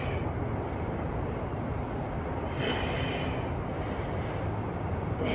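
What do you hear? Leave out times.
A man breathing hard through a dumbbell set.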